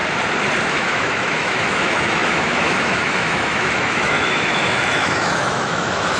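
Steady rushing of the fast-flowing Ganges river, an even wash of water noise with no breaks.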